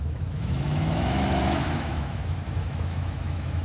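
Lifted pickup truck driving past with a steady low engine rumble. The engine note swells, rising and then falling, as it passes about one and a half seconds in, then settles back to a rumble as it pulls away.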